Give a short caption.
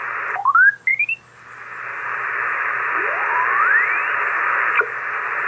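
Icom IC-746 receiver tuned across the 40-metre CW band, heard through a SCAF-1 CW audio filter. Steady band hiss with whistles that sweep in pitch as the dial passes carriers.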